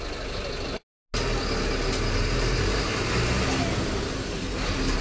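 Mascarello Gran Via city bus's engine running, heard from inside the cabin as the bus pulls away. The sound cuts out briefly about a second in, and after that the low engine rumble is louder.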